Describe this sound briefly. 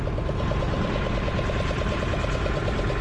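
A motor on a fishing boat running steadily, a deep constant drone with a faint steady hum above it.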